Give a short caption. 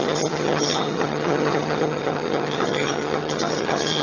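Caterpillar 340F crawler excavator travelling on its tracks: the engine runs with a steady whine while the steel track links clank and squeak.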